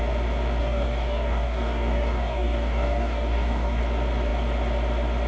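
Steady low hum of a running machine, with a few faint steady tones above it and no change throughout.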